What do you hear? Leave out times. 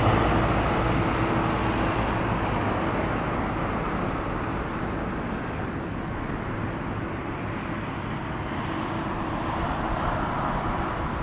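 Jet engines of a Boeing 767-300BCF freighter at taxi power.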